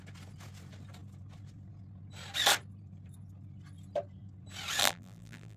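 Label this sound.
fastening tool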